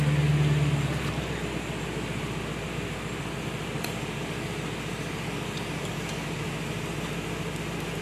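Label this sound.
vehicle engine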